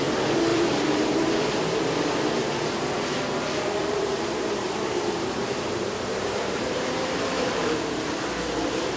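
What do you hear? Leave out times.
Several dirt-track stock car engines racing around the oval together, a steady drone whose pitch wavers up and down as the cars come through the turns and accelerate down the straights.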